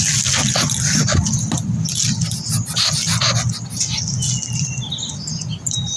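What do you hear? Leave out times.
Two small terriers scuffling on leashes in dry leaves: faint crackling of the leaves underfoot and jingling of collar tags and leash clips, with a couple of sharper clicks.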